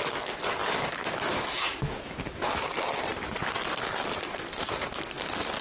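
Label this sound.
packaging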